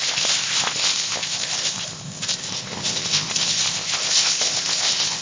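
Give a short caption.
Shallow floodwater in a grass field splashing and trickling, a busy crackle of small splashes, with a steady low hum underneath.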